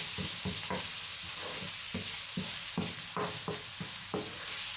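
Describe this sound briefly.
Diced beetroot sizzling steadily in a non-stick frying pan, stirred with a wooden spoon that knocks against the pan many times.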